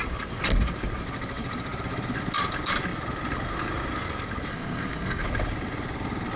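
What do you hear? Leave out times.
Suzuki Gixxer motorcycle's single-cylinder engine running steadily under a constant rush of riding noise.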